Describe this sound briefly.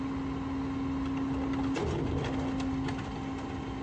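Rear-loader garbage truck's engine running at idle.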